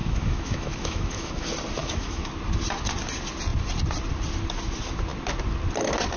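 Hands handling a cardboard box and its plastic packaging: light taps, clicks and scrapes of card, with a louder scraping rustle about five and a half seconds in.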